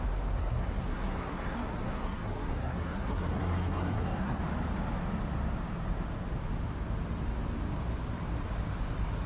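Steady road traffic: cars driving on the road below, tyres and engines blending into a continuous noise.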